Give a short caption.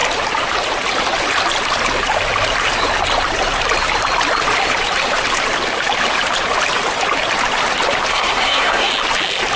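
Steady sound of flowing water.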